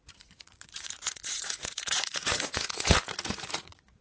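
Foil trading-card pack being torn open and its wrapper crinkled, a dense crackling rustle that starts shortly after the beginning and stops about four seconds in.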